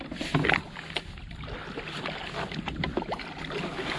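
Sea water slapping against a jet ski's hull, with scattered knocks and splashes, the loudest about half a second in, over a steady low rumble.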